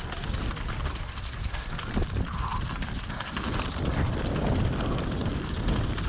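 Mountain bike descending fast over loose scree: tyres crunching and clattering over rocks and the bike rattling, with wind buffeting the action camera's microphone.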